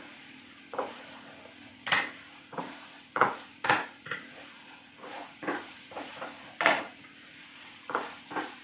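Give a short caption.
Beaten eggs frying in oil in a non-stick wok with a low, steady sizzle.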